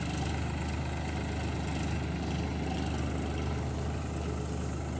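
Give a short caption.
Tractor-mounted Satnam mini combine harvester working, cutting mustard: a steady diesel drone with a low hum from the tractor engine and the harvester's running gear.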